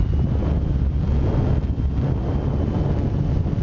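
Wind and propeller wash buffeting the microphone of a multicopter drone's onboard camera, a steady low rumble, with the faint high whine of the drone's motors running throughout.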